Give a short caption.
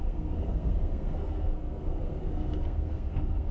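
Steady low rumble of the Amtrak Southwest Chief passenger train running at speed, heard from inside the car: wheels on the rails and the car body's drone.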